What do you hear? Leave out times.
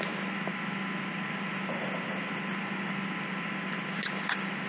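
A faint steady electrical hum.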